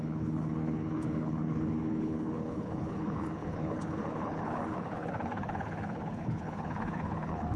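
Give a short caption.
An engine runs steadily with an even droning hum. A few light clicks and knocks sound over it.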